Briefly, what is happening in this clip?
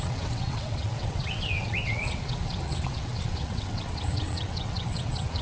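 Outdoor canal-side ambience: a steady low rumble.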